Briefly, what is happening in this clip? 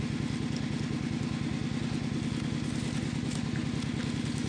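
A steady, low, rapidly pulsing hum like a small engine idling, unchanging throughout.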